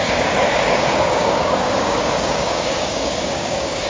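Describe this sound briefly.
Steady noise of road traffic, an even hiss of tyres on the road with no single vehicle standing out.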